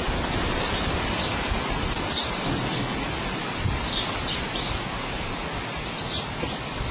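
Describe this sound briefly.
A steady hiss of background noise.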